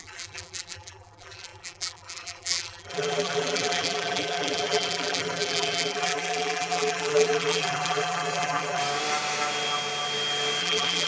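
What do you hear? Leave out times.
Sandpaper rubbing back and forth on a walnut block in quick, uneven hand strokes.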